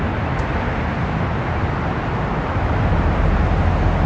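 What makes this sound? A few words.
traffic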